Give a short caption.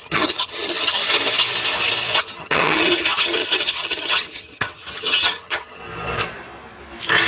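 Daikatsu drill press boring through a steel plate.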